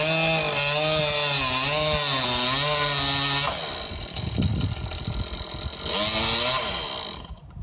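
Chainsaw cutting into a eucalyptus trunk, its engine note dipping and recovering under load. About halfway through it drops back, revs once more briefly near the end, then dies away.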